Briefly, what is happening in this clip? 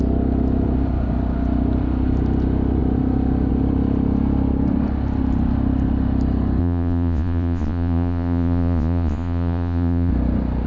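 ATV engine running steadily while riding on a muddy trail.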